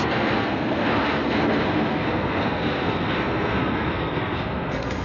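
Steady rumbling cabin noise of a moving passenger vehicle, with no distinct events.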